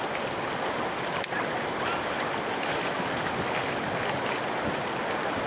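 Steady outdoor rush of wind and rippling lake water, with one sharp click a little under one and a half seconds in and a short louder sound near the end.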